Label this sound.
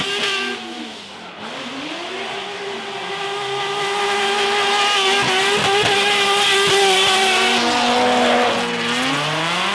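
drift car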